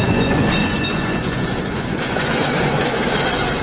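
San Francisco cable car running along its rails, a steady rumble with faint high metallic whines in the first couple of seconds.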